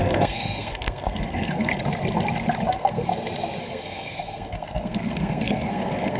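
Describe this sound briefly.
Scuba diver breathing through a regulator underwater.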